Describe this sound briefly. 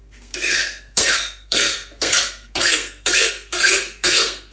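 A kitchen knife being sharpened.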